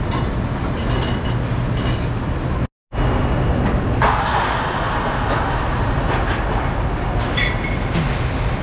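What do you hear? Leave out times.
Diesel engine idling steadily, with a few light metallic clinks.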